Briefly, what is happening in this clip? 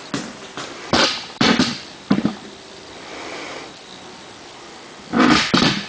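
Four meshed elliptical metal gears turning, giving irregular clicks and clacks from the meshing teeth.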